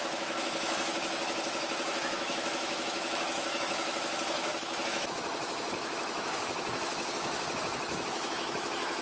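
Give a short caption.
Concrete mixer's engine running steadily at a constant pitch.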